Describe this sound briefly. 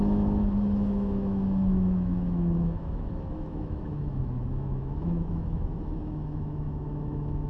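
Renault Clio 182's 2.0-litre four-cylinder engine running hard at high revs, heard from inside the cabin over road and tyre noise.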